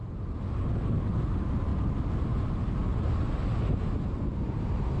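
Steady wind and road noise of a van driving along a highway, building up over about the first second and then holding level.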